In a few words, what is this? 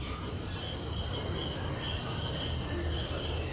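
cricket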